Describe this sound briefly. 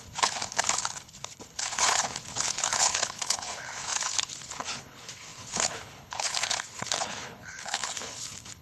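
Dry sand-cement clumps crushed and crumbled by hand, a gritty crunching with grains pattering into a plastic basin.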